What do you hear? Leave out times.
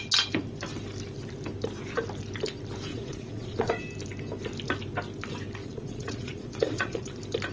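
Chicken pieces being worked through beaten egg in a stainless steel bowl with chopsticks and fingers: light clicks and wet squelching over a steady low hum.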